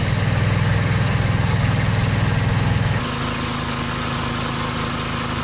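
A petrol-engine high-pressure scuba-tank air compressor running steadily at about half throttle, just after catching on the pull-start. About three seconds in, the sound drops a little and settles into a steadier, more even hum.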